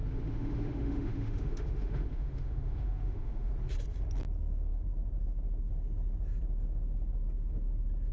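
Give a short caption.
Engine and drivetrain of an off-road four-wheel-drive vehicle crawling over a rough dirt trail, a steady low rumble heard from inside the cab.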